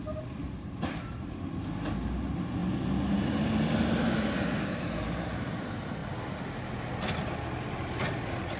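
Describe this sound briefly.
Diesel engine of an automated side-loader garbage truck revving up and falling back in about five swells as it moves along and pulls up, with short air-brake hisses between the revs.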